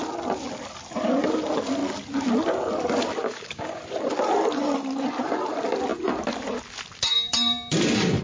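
Wooden paddle stirring a large metal pot of thick, simmering curry gravy, the liquid churning and sloshing. About seven and a half seconds in comes a brief metallic ringing clang.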